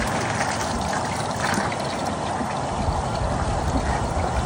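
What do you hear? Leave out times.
Water pouring steadily from a PVC outlet pipe into a tub of standing water.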